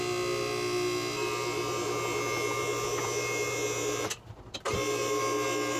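Electric-hydraulic power unit of a MaxJax two-post lift running, raising a pickup truck. The motor stops abruptly about four seconds in and starts again half a second later with a click.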